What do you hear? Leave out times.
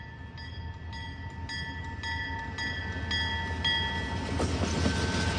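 CN diesel locomotives approaching with a steady horn growing louder.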